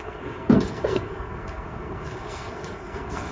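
A single dull knock about half a second in, followed by a lighter tap, over quiet kitchen room tone.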